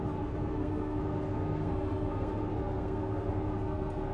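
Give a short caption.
MCW Metrobus double-decker bus heard from inside the saloon while driving, a steady engine and driveline drone with a held whine.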